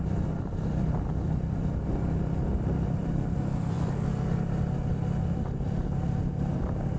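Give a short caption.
Vehicle engine running steadily at an even speed with road noise, its low hum and a faint higher tone holding level throughout.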